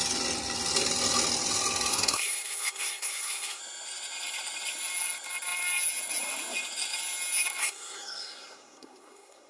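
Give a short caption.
Turning tool cutting a spinning cherry bowl on a wood lathe, a scraping hiss as the shavings come off.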